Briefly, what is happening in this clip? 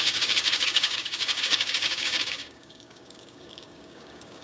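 Jiffy Pop popcorn pan shaken on an electric coil burner.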